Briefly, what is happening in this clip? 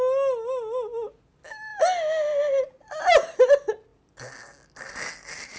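A woman's voice in acted crying, whimpering and wailing in long, wavering, drawn-out sobs.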